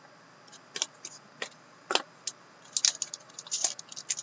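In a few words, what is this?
plastic wrapping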